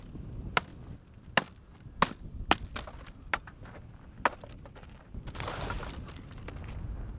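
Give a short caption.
Hatchet chopping dry branches.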